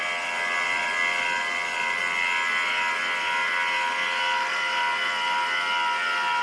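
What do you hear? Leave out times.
Small grinding wheel on a high-speed spindle grinding the inner surface of a large rotating steel ring: a steady, shrill, many-toned whine with sparks flying.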